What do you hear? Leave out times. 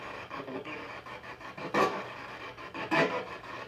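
P-SB7 spirit box sweeping radio frequencies in reverse through an external speaker: continuous rasping static broken by brief louder bursts.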